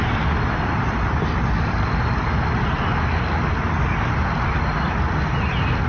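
Steady outdoor background noise: a low rumble with a hiss above it, level throughout, with no single clear event.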